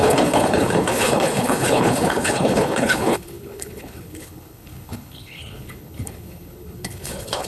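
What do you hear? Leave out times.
Stir-frying in a wok: food sizzling while a ladle scrapes and stirs against the pan.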